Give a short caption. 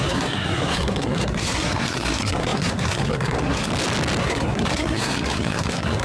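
Strong wind blasting across the microphone over heavy storm surf breaking on rocks, a loud, steady rumbling noise. A few faint high whistles slide downward now and then.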